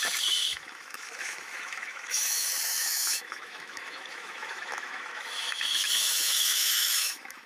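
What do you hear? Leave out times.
Scuba diver breathing through a regulator underwater.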